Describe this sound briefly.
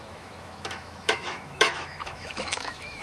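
Fishing tackle being handled while a fish is netted: a string of sharp clicks and knocks, with rubbing and rustling between them.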